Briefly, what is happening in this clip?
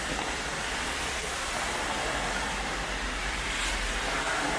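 Steady hiss of heavy rain on a street.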